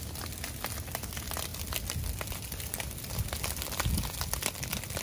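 Prescribed ground fire burning through dry grass and leaf litter: many sharp crackles and pops over a steady low rumble.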